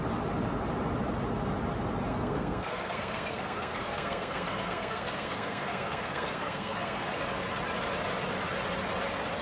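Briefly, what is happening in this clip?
Hammer mill shredder line for scrap aluminium, with a 350 kW motor, running loudly and steadily; the machine noise shifts abruptly several times.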